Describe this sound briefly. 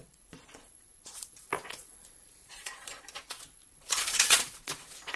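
Oracle cards and their boxes being handled and shuffled by hand: scattered sharp clicks and flicks of card stock.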